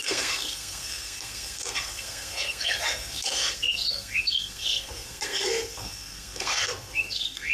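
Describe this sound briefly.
Steel spatula scraping and knocking against a non-stick kadai as marinated mutton and onions are stir-fried, over the sizzle of the meat frying in oil.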